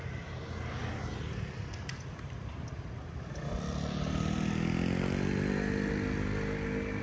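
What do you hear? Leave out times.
Street traffic.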